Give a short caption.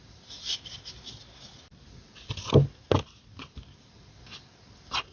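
Hands handling paper and sticker sheets: scattered short rustles and crinkles with a few sharp taps.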